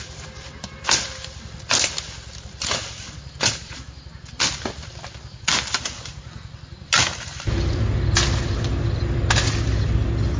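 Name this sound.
machete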